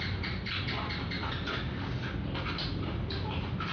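Chewing and lip-smacking of a person eating: an irregular run of small wet clicks, about three or four a second.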